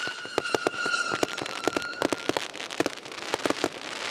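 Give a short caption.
Fireworks display: dense crackling and popping of aerial bursts throughout.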